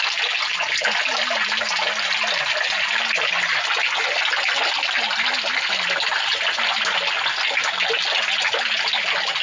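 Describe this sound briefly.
Many thin streams of water dripping and trickling off a mossy rock overhang into a small pool, a steady splashing that stays even throughout.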